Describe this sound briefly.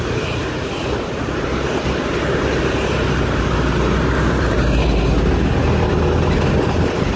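Road traffic heard from a moving vehicle: the steady engine and tyre noise of the ride itself.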